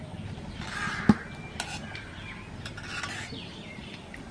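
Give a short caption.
Steel spoon and pots clinking and knocking against each other.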